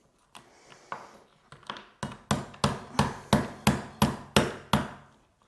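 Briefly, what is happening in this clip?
Back of a kitchen knife tapping blue swimmer crab claws against a wooden cutting board to crack the shells. A few light taps come first.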